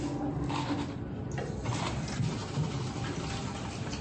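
Dishes being washed at a stainless steel sink: faint knocks of metal bowls, with tap water running into a container near the end.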